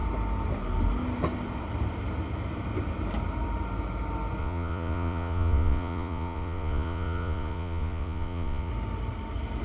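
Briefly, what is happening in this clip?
Vimek 870 forwarder running at a distance, its engine and hydraulic crane working steadily with a thin high whine, plus a few sharp knocks as logs are handled.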